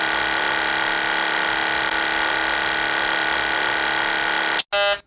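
Boeing 737 stall warning stick shaker rattling steadily and loudly: the airspeed is too low and the aircraft is near a stall. It cuts off abruptly near the end, followed by two short warning-horn beeps, the start of the takeoff configuration warning.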